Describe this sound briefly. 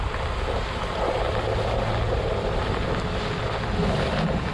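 Wind buffeting the microphone over the steady rumble of a Onewheel Pint electric board rolling across mown grass.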